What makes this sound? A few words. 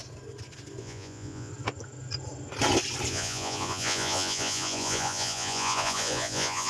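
dish washing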